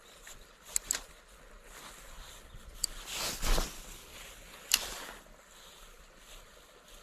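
A few light clicks from handling a spinning rod and reel, with one brief whoosh about three and a half seconds in, the loudest sound here.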